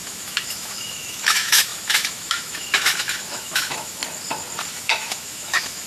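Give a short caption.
Clicks and light metallic clatter as a portable butane camping stove with a windscreen is handled and a gas canister is fitted into it.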